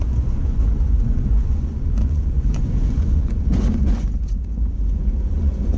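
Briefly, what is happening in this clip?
Off-road vehicle driving along a sandy, rutted dirt wash.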